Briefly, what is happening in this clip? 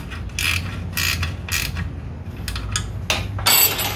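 Ratchet wrench clicking in quick, steady runs as the exhaust bolts of a scooter are turned, over a low steady hum.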